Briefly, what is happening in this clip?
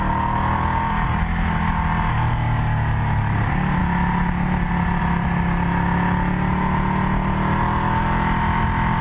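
Ducati 1199 Panigale's 1198 cc Superquadro L-twin engine heard from on board, revving up hard and dropping back again and again as the bike accelerates and slows on a race track, with sudden drops in pitch at the gear changes.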